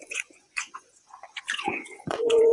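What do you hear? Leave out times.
Close-up eating sounds: a hand squishing and mixing rice with fish curry on a plate, with many small wet clicks and mouth-chewing smacks.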